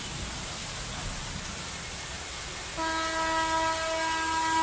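A steady hiss of heavy rain and water, then about three seconds in a vehicle horn starts one long, steady blast that becomes the loudest sound.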